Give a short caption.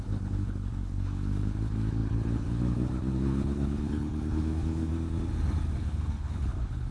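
Kawasaki ZRX1100's inline-four engine pulling away from a standstill and accelerating. Its pitch rises and falls several times as it revs through the gears, with steadier running between.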